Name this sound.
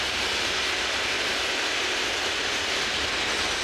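noise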